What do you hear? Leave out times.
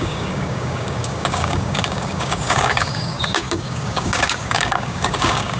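In-shell peanuts clicking and rattling against a stainless steel bowl as a Steller's jay picks through them and grips the rim.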